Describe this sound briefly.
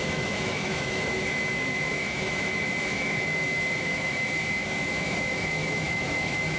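Boeing 757-200 jet engines at takeoff power as the airliner rolls, lifts off and climbs away.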